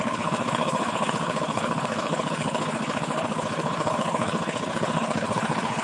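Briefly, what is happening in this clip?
Small stationary engine running steadily, driving a brick-making machine.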